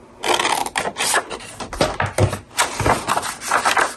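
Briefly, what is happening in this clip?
Scissors cutting through a folded paper book page.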